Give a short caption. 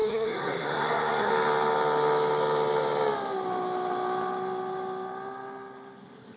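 A 150 hp Evinrude E-Tec two-stroke outboard motor running at speed on a boat.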